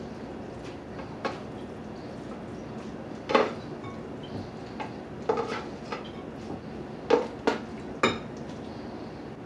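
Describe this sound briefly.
Kitchen tongs clinking and knocking against a frying pan while stir-fried noodles and tofu are lifted out and served: about ten separate short knocks.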